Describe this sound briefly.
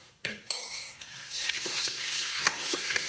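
Dry puffed rice poured into a stainless steel bowl with a crisp crackling hiss.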